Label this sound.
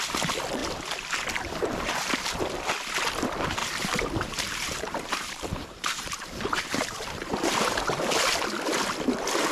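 fish splashing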